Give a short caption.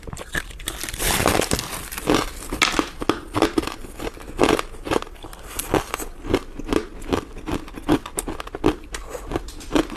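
Crushed ice being bitten and chewed close to a clip-on microphone: a steady run of crisp crunches.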